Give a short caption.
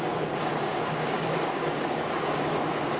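Liebherr R 950 Demolition long-front excavator at work on a concrete building: its diesel engine running steadily under a continuous rumble of concrete being crushed and rubble falling.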